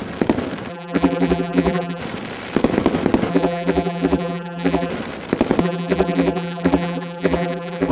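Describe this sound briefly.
Brothers Pyrotechnics 'Rip' 50-shot barrage cake firing: rapid volleys of sharp shots and bursts in quick clusters, one after another.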